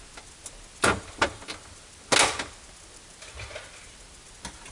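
Three sharp knocks and clicks, the third the loudest, from hands working inside a refrigerator compartment while fitting a drain heater's wire along its plastic liner, with a faint tap near the end.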